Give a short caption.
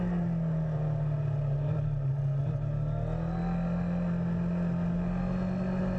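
Sportbike engine at high revs, heard from on board, its pitch rising and falling with the throttle and broken by a few brief sharp dips as it shifts gear.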